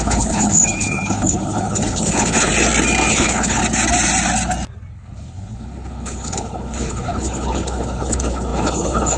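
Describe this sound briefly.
Heavy diesel earthmoving machinery running, a steady low engine drone.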